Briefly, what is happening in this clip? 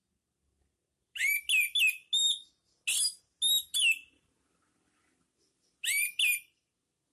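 Orange-headed thrush (anis merah) singing.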